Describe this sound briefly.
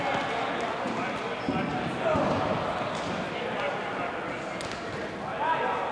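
Dodgeballs being thrown, smacking and bouncing on a hardwood gym floor.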